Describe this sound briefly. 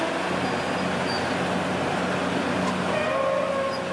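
Cummins L10 straight-six diesel engine of a 1990 Champion 740A motor grader running while its hydraulics swing the blade. The engine note is steady.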